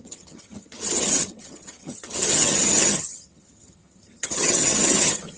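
Domestic straight-stitch sewing machine stitching kurta fabric to a buckram collar piece, run in short starts and stops: four short runs, with a pause of about a second in the middle.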